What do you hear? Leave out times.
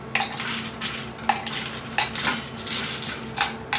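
Ice and bar tools clinking against a cocktail glass and a copper shaker tin.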